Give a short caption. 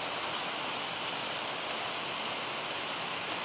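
Steady heavy rain: an even hiss of falling rain.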